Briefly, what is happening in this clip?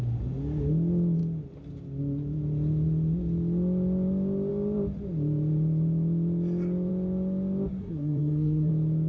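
Mini Cooper R56 John Cooper Works turbocharged 1.6-litre four-cylinder engine heard from inside the cabin while lapping a track. The engine note climbs as it pulls through the gears and drops sharply at each upshift, several times over.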